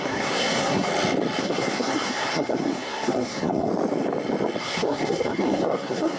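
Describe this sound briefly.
Caterpillar C9 ACERT turbocharged six-cylinder diesel of a Challenger MT765B rubber-track tractor working hard under load, pulling a four-furrow plough.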